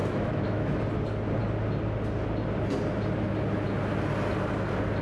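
Volvo B9TL double-decker bus's six-cylinder diesel engine running steadily while the bus cruises, heard from inside the cabin as a steady low hum with road noise. A single sharp click comes about two and a half seconds in.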